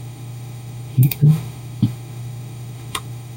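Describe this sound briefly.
Scattered faint clicks of a computer mouse and keyboard, about a dozen of them, some in quick pairs, over a faint steady low hum.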